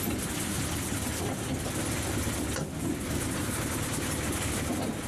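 Narrow-gauge train on the move, heard from aboard a carriage: a steady engine hum from the small internal-combustion locomotive mixed with wheels running on the rails, with a few sharp clicks about one and a half, two and a half and four and a half seconds in.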